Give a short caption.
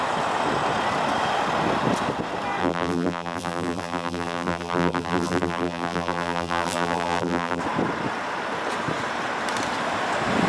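New Flyer XDE60 articulated diesel-electric hybrid bus pulling away and running in street traffic, with steady engine and road noise.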